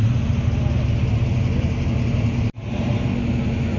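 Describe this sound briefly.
Classic Ford Mustang engines, including a Boss 302 V8, running at low revs as the cars drive off.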